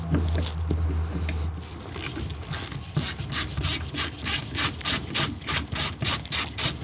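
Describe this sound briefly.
T15 Torx driver backing screws out of a cast-aluminium FICM back plate.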